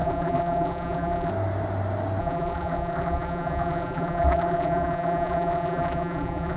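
Inland cargo ship's diesel engine running steadily under power while the vessel turns: a constant low drone with a steady higher whine over it.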